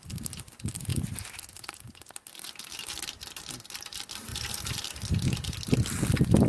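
Water gushing and splashing, mixed with crinkling, rustling handling noises, growing louder near the end.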